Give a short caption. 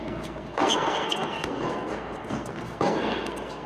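Indoor tennis: sharp knocks of the ball bouncing and being struck, each echoing in the hall.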